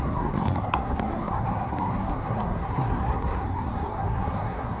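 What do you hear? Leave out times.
City bike riding along a paved cycle path.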